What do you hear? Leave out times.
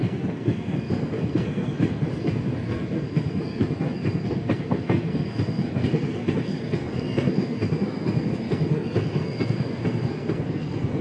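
Passenger train running on the rails: a steady rumble of wheels on the track, with a faint, broken high squeal through the first two-thirds.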